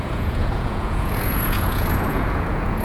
walking in the Street, Traffic Sound, Sound from construction